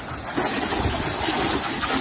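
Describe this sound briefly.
Water spraying hard from a hose nozzle onto a car's body, wheel and the concrete beneath, rinsing off soap.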